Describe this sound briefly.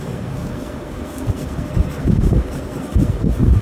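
Soft drawing pencil shading on paper.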